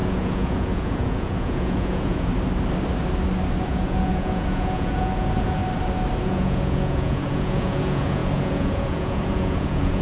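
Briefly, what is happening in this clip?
Steady roar of a waterfall, a dense rush of falling water that does not let up.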